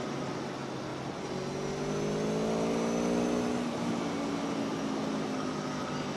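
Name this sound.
motorcycle engine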